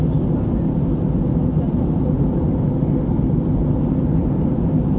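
Steady cabin drone of an easyJet Airbus A320-family jet airliner in flight, heard from a window seat: engine and airflow noise with a faint steady hum running through it.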